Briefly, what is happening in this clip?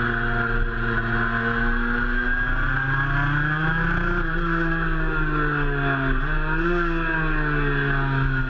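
Cagiva Mito 125's two-stroke single-cylinder engine heard from onboard while riding, mostly at steady revs.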